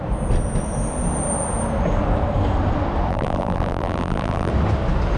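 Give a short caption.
Steady wind on the microphone and low road noise while riding a bicycle through city streets, with a faint steady hum in the latter part.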